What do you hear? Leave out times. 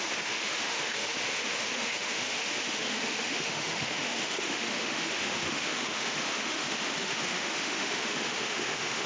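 Small rocky stream rushing steadily over stones, running high and rising after heavy rain.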